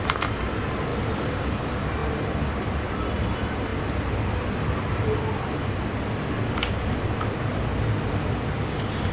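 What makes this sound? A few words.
chocolate mould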